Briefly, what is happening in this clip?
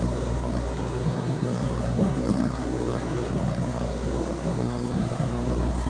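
Steady electrical mains hum, a buzzy stack of steady tones, on a 1970s videotape soundtrack.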